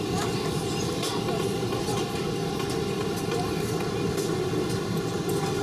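Airliner cabin noise while the aircraft is taxiing: a steady low rumble with scattered light knocks.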